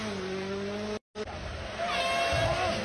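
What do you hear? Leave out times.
Rally1 cars' turbocharged engines revving as they pass at speed on gravel, the pitch climbing and falling with each gear change and lift.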